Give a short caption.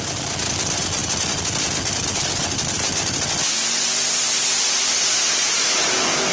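Nitro-burning supercharged Hemi of an AA/FC funny car: a loud, rough crackling idle.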